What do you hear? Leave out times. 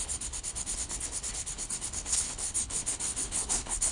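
Coloured pencil shading on paper.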